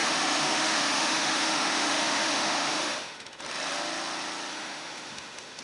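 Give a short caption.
A Formula V air racer's Volkswagen-based air-cooled engine comes up to a steady run.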